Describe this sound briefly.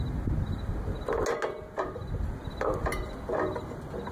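Tilt-over metal antenna mast being raised.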